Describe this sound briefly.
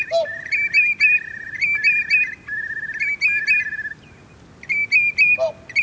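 Birds calling.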